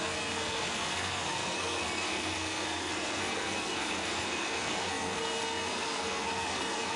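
Fourdrinier paper machine running at its wet end: a steady, loud mechanical din of drives and electric motors with a few constant hum tones, unchanging throughout.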